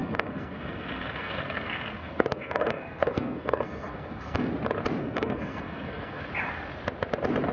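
Fireworks display: aerial shells bursting in quick succession, giving a continuous booming rumble broken by many sharp bangs and crackles.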